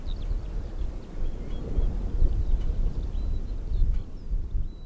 Otterburn Artillery Range - guns and skylarks
At archaeological site, overlooking valley with munitions storage bunkers. Davyshiel Commons and BSA site.